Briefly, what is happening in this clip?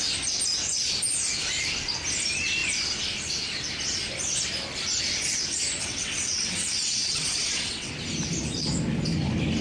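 A flock of common starlings chattering: a dense, continuous mass of high twitters, clicks and whistles.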